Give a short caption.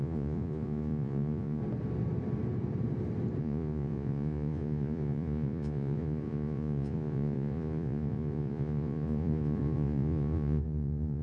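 Steady drone of engine and airflow noise inside the cabin of a Boeing 787-8 on approach with flaps extended, heard from a window seat behind the wing. The sound is mostly a low rumble, with faint steady tones running through it.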